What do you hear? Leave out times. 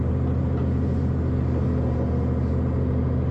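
Hydraulic excavator's diesel engine running steadily, heard up close from the machine itself while it swings and digs. There are a few short knocks from the bucket and rock.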